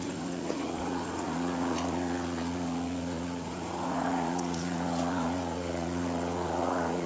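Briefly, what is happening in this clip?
Water from a tap running through a long garden hose and pouring out of its open end onto grass.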